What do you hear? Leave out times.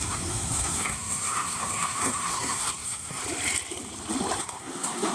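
A woven basket of freshly caught fish being swished and dunked in shallow pond water to rinse it: continuous splashing and sloshing.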